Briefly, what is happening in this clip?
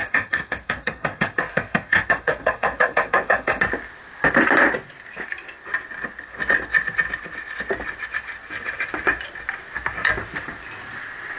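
Hammer tapping on the aluminium crankcase of a Triumph T120R 650 twin to split the case halves.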